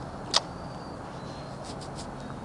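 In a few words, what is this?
outdoor ambience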